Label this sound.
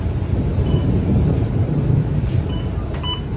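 bus engine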